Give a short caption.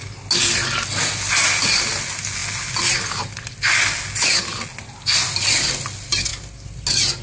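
Slotted stainless steel spatula scraping and stirring around a stainless steel wok as tofu, meat and bok choy sizzle in a little broth.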